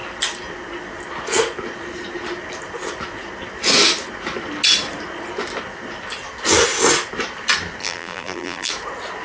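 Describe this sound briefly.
Close-miked eating sounds of a man eating rice and noodle salad by hand: chewing and lip smacking.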